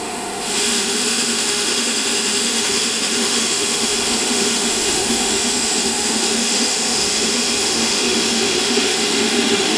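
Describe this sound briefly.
Metal lathe running with a steady hum.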